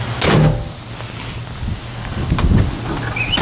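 The rear doors of a 2008 Ford E350 Econoline van being shut, one slam about half a second in and a second near the end, with a light click and rattle between them.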